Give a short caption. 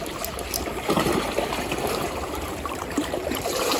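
Seawater lapping and trickling gently against the shore rocks, with a few faint clicks.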